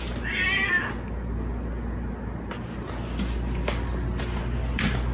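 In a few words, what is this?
cat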